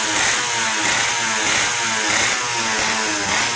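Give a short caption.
IAME X30 125cc two-stroke single-cylinder kart engine running, its pitch rising and falling over and over as the engine speed wavers.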